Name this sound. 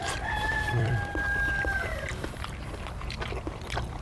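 rooster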